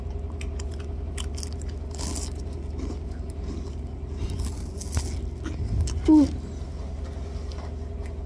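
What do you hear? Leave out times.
Choco Heim chocolate-cream wafer sticks being chewed close to the microphone: soft intermittent crunches and mouth clicks over a steady low hum.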